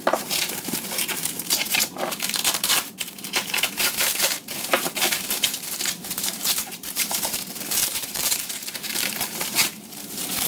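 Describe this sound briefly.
Plastic bubble wrap crinkling and rustling as hands handle it and pull it off a wrapped object, full of small crackles.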